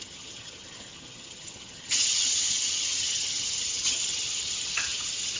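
Marinated hilsa pieces frying in hot mustard oil in a pan: a steady hiss that suddenly jumps much louder about two seconds in as another piece goes into the oil.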